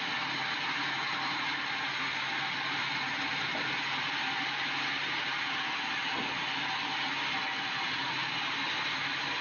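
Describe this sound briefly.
Sawmill band saw running, its blade ripping lengthwise through a red meranti log with a steady sawing noise.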